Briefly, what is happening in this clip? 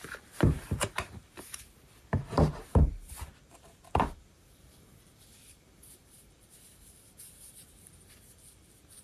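Apple Watch Series 8 and its molded paper tray handled in cotton gloves: the watch is pried out of the tray.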